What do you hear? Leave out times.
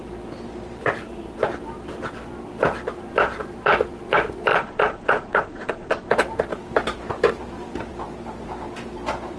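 Kitchen knife chopping boiled banana flower on a plastic cutting board: a few single knocks.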